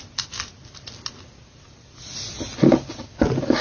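Small parts of a Quantum Escalade baitcasting reel being handled during reassembly: a few light clicks, then louder knocks and handling noise in the second half.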